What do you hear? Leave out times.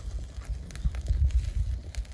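Miso-marinated redfish fillet grilling over charcoal in a shichirin: a steady sizzle with frequent small crackling pops from the fat and marinade dripping on the coals.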